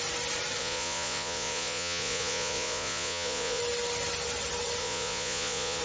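Corded electric handheld disinfectant sprayer (fogger) running steadily: the rushing blower noise of its motor with a constant whine under it.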